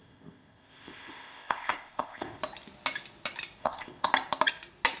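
Mango pulp being spooned into hot ghee in a wok, with a brief sizzle about a second in. A metal spoon then scrapes and taps against the bowl and pan again and again, the clinks getting louder near the end.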